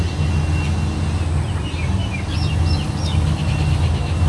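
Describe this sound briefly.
Birds calling with short, high chirps over a steady low hum.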